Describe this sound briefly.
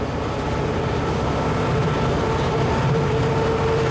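EMD GT46MAC (WDG4D) diesel locomotive running under way, heard from inside the cab: the 16-cylinder two-stroke 710 engine gives a steady drone.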